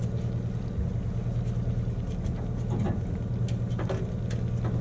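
A party boat's engine idling steadily with a low drone, with a few light clicks scattered through it.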